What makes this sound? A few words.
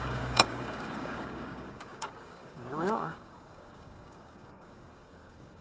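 boat motor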